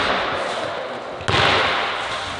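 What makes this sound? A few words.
basketball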